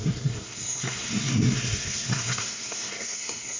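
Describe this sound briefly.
Food sizzling in a pan on a gas camp stove.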